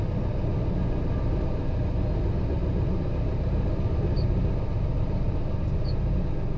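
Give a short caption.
Truck engine running steadily, heard from inside the cab as a loud, even low rumble.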